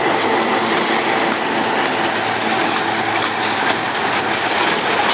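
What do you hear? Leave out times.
Loaded freight train passing close by: the diesel locomotives, an RSD16 and a GT22, run past with their engines.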